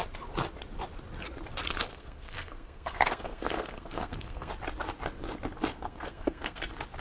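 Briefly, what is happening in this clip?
A person eating marinated raw shrimp up close: sucking the shrimp and chewing, with many irregular sharp wet clicks and snaps throughout.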